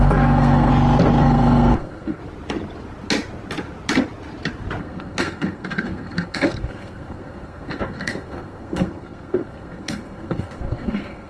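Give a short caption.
Hands dismantling a large power amplifier: scattered sharp clicks and knocks of metal panels, parts and tools being handled.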